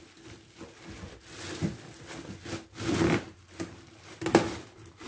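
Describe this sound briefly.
Clear plastic packaging rustling and crinkling in irregular handfuls as it is pulled off a new bread maker.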